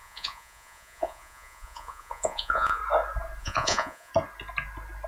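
Computer keyboard keys clicking in scattered keystrokes as terminal commands are typed, busier about two-thirds of the way through.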